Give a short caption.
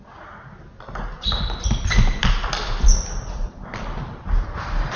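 Table tennis ball clicking off rubber-faced paddles and bouncing on the table during a rally, in quick, irregular knocks.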